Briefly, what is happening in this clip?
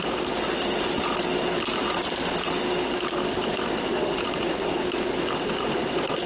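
Small screwdriver prying and picking inside a backup camera's casing to free the glued lens unit: irregular small clicks and scrapes, with a faint steady hum underneath.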